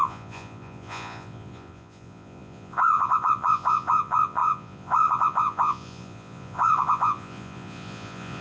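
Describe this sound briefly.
Zebra dove (perkutut) cooing.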